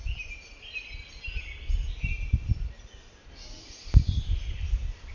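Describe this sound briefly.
Small birds singing in short chirping phrases over low, dull thumps and rumbling.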